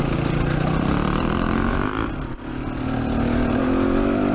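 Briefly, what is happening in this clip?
Dirt bike engine riding along.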